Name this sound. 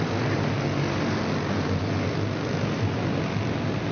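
go-kart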